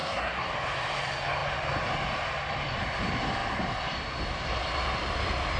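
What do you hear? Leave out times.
Boeing 767 jet engines running as the airliner moves past close by on the ground: a steady, loud jet noise with thin high whining tones from the engines.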